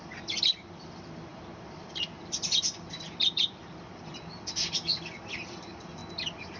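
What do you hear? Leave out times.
A colony of budgerigars chirping and chattering: short, high calls coming in irregular clusters, over a steady low hum.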